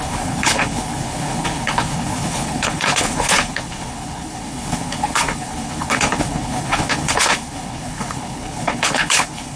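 Stiff paper shopping bag crackling and crinkling in short bursts as a cat shifts about inside it, in several separate clusters of sharp crackles.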